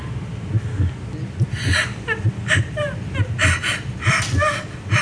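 A woman sobbing and whimpering in short, gasping cries, starting about two seconds in. Under her, a low, regular thumping like a heartbeat runs throughout.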